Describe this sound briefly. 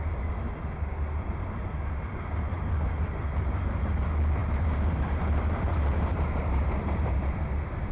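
Covered hopper cars of a CSX freight train rolling past close by: a loud, steady rumble of steel wheels on the rails.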